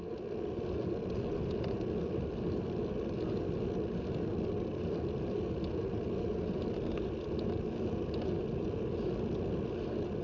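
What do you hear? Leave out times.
Steady wind and road rumble picked up by a handlebar-mounted action camera on a road bike climbing at about 21 km/h, with a few sharp clicks and knocks scattered through.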